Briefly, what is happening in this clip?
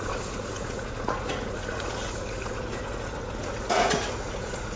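A wooden spoon knocks and scrapes against a plastic bowl and the rim of a steel pot as chopped leaves are scraped into a simmering pot of stock.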